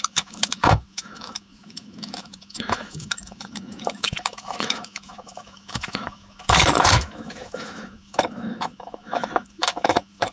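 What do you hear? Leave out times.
Small hand tools and lamp parts handled at a workbench: pliers and a small screwdriver clicking and scraping against a lamp fitting and its brass terminal screws, with wire strands rustling. Irregular clicks and knocks throughout, with a few louder clatters.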